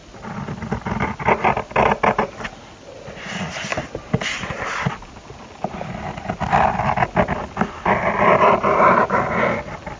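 Drawing on paper: a pen scratching and rubbing over the sheet in short, irregular strokes, with brief pauses.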